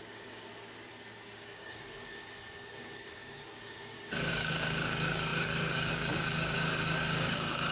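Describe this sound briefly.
A drill bit boring into a brass plate.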